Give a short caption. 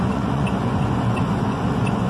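Steady low rumble of a car's engine and tyres heard from inside the cabin.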